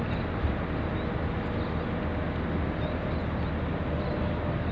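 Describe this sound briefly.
Steady low rumble and hiss of a moving vehicle, heard from aboard, with faint high chirps now and then.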